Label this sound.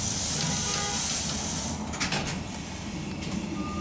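trolleybus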